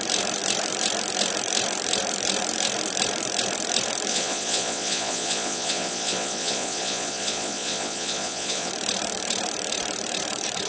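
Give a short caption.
A bicycle on the move.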